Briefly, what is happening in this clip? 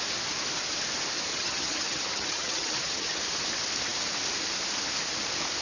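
Small waterfall pouring over mossy boulders into a pool: a loud, steady rush of water.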